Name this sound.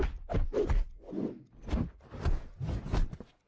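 fur rubbing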